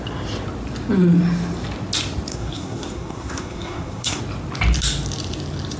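Close-miked chewing of a mouthful of biryani rice and chicken eaten by hand: soft, wet mouth sounds with a few sharp smacks spread through. About half a second in there is a brief hummed 'mm'.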